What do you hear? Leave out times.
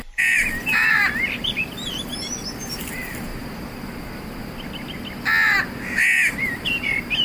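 A crow cawing outdoors, about eight short harsh caws in pairs and threes, with small birds chirping faintly in between.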